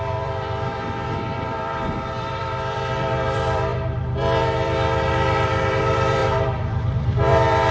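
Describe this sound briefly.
Nathan K5LA five-chime air horn on CSX ES44AC-H locomotive 988 blowing three long blasts as the freight approaches. After the horn stops, the low drone of the GE diesel locomotives grows louder as they draw near.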